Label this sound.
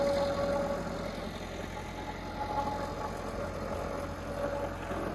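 tractor engine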